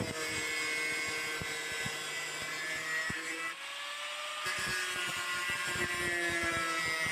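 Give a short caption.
Electric angle grinder running with its disc against the metal edge of an old frying pan: the motor whine dips and rises in pitch as it is pressed in, with stretches of harsh grinding noise.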